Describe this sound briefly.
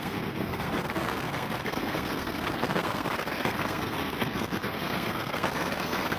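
Strong inflow wind of a violent wedge tornado rushing and buffeting over the microphone, a loud steady roar of noise.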